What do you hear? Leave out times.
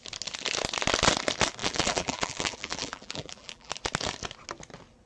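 Plastic wrapper of a trading card pack crinkling as it is torn open by hand.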